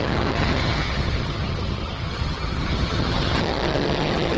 Tamsui District, New Taipei City, Taiwan - Sound of the waves
On the beach, Sound of the waves
5 January 2017